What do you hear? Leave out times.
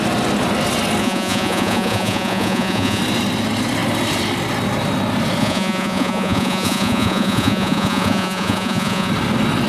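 Claas Jaguar 970 forage harvester with a Direct Disc header chopping whole-crop triticale, its engine and chopper running steadily under load. A tractor pulling the forage trailer runs alongside.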